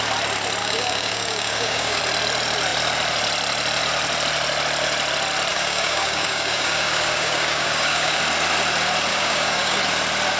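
Case IH JX55T tractor's diesel engine running steadily under load while it pulls a rotary tiller through wet paddy mud, with a steady hiss over the engine note.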